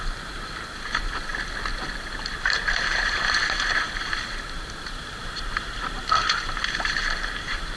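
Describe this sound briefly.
Water splashing as a hooked catfish thrashes at the surface and is scooped into a landing net.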